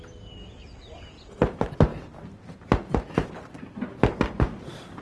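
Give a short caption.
A punching bag being hit repeatedly with fists.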